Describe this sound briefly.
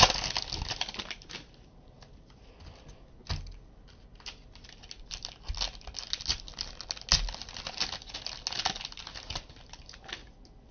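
Cellophane wrappers of basketball card packs being torn open and crinkled: irregular bursts of crackling with small clicks, separated by quieter stretches.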